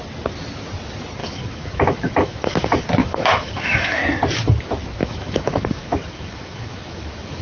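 Scattered light taps, clicks and rustling from animals moving about on straw beside a wooden box, with a brief scratchy rustle about three and a half seconds in.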